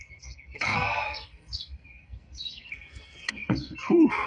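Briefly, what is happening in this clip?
Small birds chirping over and over in short high calls.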